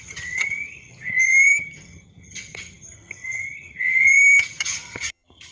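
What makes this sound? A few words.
whistle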